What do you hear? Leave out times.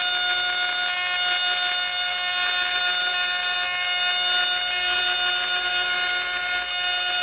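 AC stick-welding arc from a Miller Dynasty 280DX set to 360 Hz, burning a 3/32-inch Böhler Fox EV 50 (E7018) rod: a steady, loud buzz pitched at the 360 Hz AC frequency, with its overtones over a constant arc crackle and hiss.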